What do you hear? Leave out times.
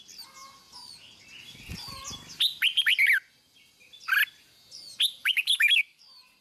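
Red-whiskered bulbul singing.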